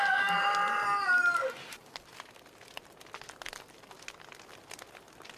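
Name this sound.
rooster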